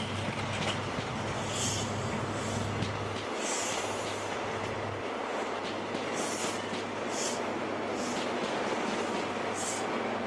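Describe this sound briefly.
CrossCountry HST departing past the platform.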